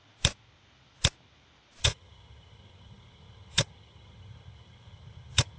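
Five single computer mouse clicks, spaced irregularly between about one and two seconds apart, with near silence between them.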